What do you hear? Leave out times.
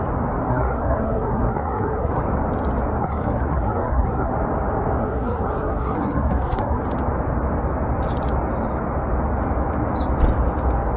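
Small birds, tits and a Eurasian nuthatch, give scattered short, high-pitched calls and ticks while they take seeds from a hand.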